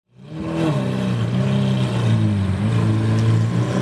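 Lamborghini Aventador SV's V12 engine running at low revs as the car drives off, a steady low note that rises and dips slightly. It comes in a moment after the start, following a brief silence.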